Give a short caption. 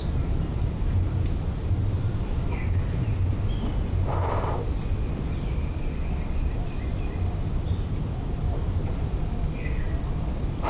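Forest ambience.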